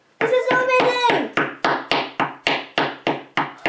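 A small wooden mallet tapping on a plaster dig-kit block, a steady run of sharp knocks about four a second beginning about one and a half seconds in, after a brief child's cheer.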